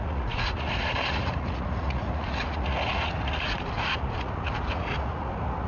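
Steady low rumble of wind on an action camera's built-in microphone, with scattered crackling scrapes between about a half and five seconds in.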